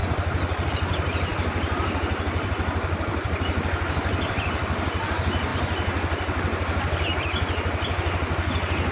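A small engine idling steadily, a fast even low pulsing that does not change, with a few faint bird chirps over it.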